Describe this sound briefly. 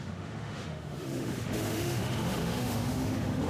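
Sidecarcross outfits' motorcycle engines revving hard as the outfits pass one after another, the pitch repeatedly rising and falling with throttle and gear changes.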